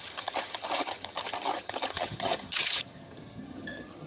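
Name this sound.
crunching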